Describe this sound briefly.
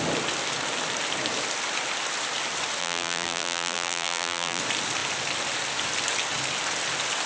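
Steady rain falling during a thunderstorm.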